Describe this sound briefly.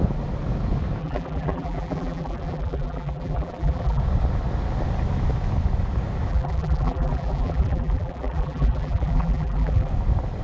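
Wind buffeting the microphone of a camera on a moving electric bike.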